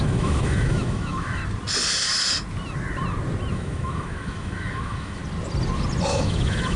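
Outdoor ambience: a low wind rumble with small birds chirping now and then. About one and a half seconds in there is a sharp rush of breath, like a hard sniff or exhale, and a weaker one near the end.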